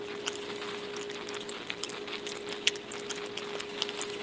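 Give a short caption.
Opossum eating soft fruit and avocado from a plate: faint, irregular wet clicks and smacks of chewing. A steady faint hum runs underneath.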